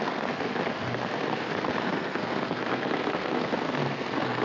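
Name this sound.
rain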